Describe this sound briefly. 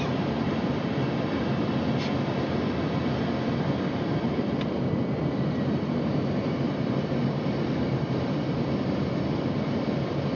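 Airliner cabin noise during landing: a steady engine and airflow roar on final approach.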